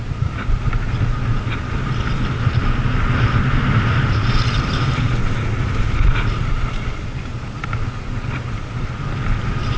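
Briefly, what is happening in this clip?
Mountain bike riding down a dirt trail: wind buffeting the microphone and tyres rumbling over the ground, with a steady high buzz and occasional knocks and rattles as the bike hits bumps.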